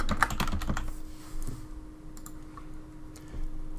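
Typing on a computer keyboard: a quick run of keystrokes in the first second and a half, then a few separate clicks.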